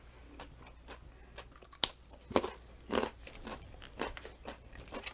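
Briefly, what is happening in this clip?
A person chewing and crunching crisp vegetables, coleslaw and an orange vegetable stick: irregular crackles and mouth clicks.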